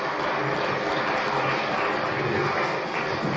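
Audience applauding, steady throughout.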